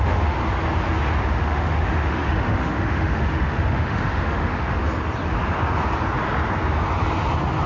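Steady rushing jet-engine noise from distant airliners across the airfield, over a low rumble. It swells a little near the end.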